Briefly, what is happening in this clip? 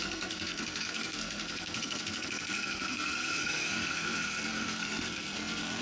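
Quad bike engine running as it is ridden, its pitch rising and falling with the throttle, over a steady hiss.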